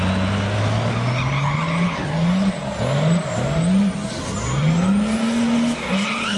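Turbo-diesel engine of a 1928 Dodge rat rod, revved hard under load: the pitch climbs, rises and falls several times about a second apart, then holds at high revs. A high whistle rises and falls above the engine, and the tyres skid as the car spins donuts.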